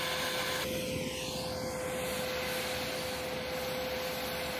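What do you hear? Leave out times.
Diesel engine of a single-drum roller compactor running steadily.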